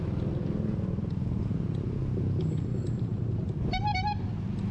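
Steady road-traffic rumble from motor vehicles around a moving bicycle, with a short vehicle horn toot about four seconds in.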